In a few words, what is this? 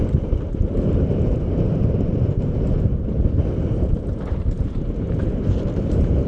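mountain bike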